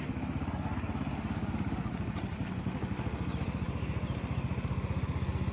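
A small engine running steadily with a fast, even pulse and no change in speed.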